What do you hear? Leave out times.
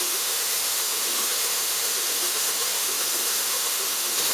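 Hand-sanding a steel knife blade with an abrasive stick in rapid back-and-forth strokes.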